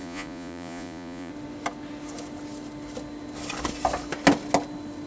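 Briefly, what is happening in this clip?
Steel parts clinking and knocking together as a driveshaft is fitted onto a vac truck's auger shaft at its bearing: a couple of light clicks.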